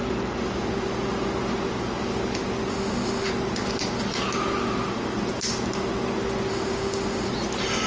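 Thin plastic credit-card folding knife being bent and folded into shape by hand: a few small, sharp plastic clicks and snaps in the second half, the loudest about five and a half seconds in.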